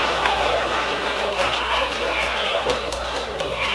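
Congregation voices calling out faint, scattered responses during a pause in the sermon, heard low in a large hall.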